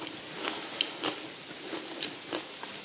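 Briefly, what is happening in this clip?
Congregation chewing communion bread: irregular crisp crunches and small clicks.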